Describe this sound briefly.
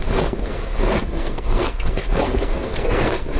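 Refrozen shaved ice crunching as it is bitten and chewed, close-miked, in a dense run of crisp cracks.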